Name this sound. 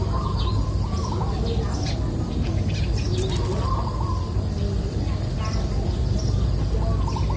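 bird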